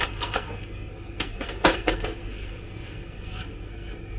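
A few scattered knocks and clicks from a nail gun and a wooden straight edge being handled against a chipboard counter front, the loudest a single sharp knock about two seconds in. A steady low hum runs underneath.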